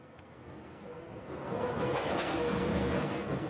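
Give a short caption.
Loaded rock-train hopper cars rolling slowly past, their steel wheels clattering over the rail joints.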